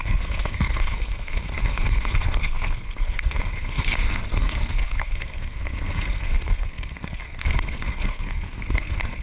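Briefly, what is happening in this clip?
Mountain bike bouncing down a rocky trail: a constant low rumble and clatter of tyres and frame over loose stones, with wind buffeting the microphone.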